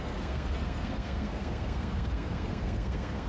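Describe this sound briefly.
Broken ice crunching and grinding against the steel hull of the lake freighter Lee A. Tregurtha as it breaks through the ice: a steady crackling hiss over a low rumble.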